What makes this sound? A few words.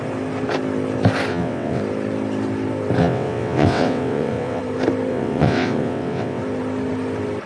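embroidery needle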